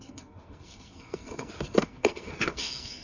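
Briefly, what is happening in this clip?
Cellophane-wrapped cardboard lighter boxes being handled: irregular crinkling of the plastic wrap with light clicks and scrapes, in several short clusters.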